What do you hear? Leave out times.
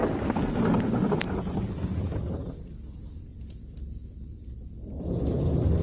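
Automatic car wash heard from inside the car's cabin: water spray and wash brushes rushing over the body and glass in three surges, with two quieter lulls between them.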